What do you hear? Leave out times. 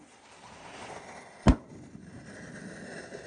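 Five-inch canister shell fireworks going off one after another from a rack.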